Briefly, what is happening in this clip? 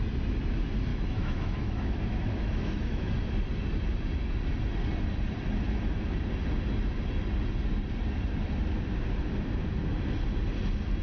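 Empty steel coal cars of a CSX freight train rolling past at close range: a loud, steady rumble of wheels on rail, with faint clicks and thin high squeals over it.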